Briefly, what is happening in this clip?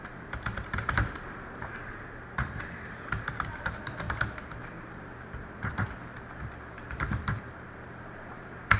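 Typing on a computer keyboard: irregular runs of keystrokes with short pauses between them, over a faint steady low hum.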